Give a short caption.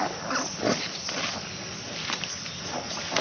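A pig grunting a few times.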